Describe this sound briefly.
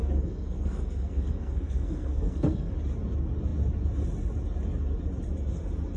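Tatra T6B5SU tram running, heard from inside the passenger saloon: a steady low rumble with scattered clicks and knocks.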